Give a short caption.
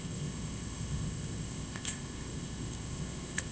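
Sparse, light clicks and ticks of fingers handling a small model car's plastic body.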